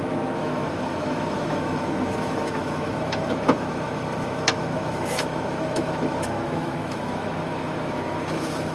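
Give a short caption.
Rough-terrain forklift engine running while the machine drives, heard from inside its cab, the pitch rising and falling with the throttle.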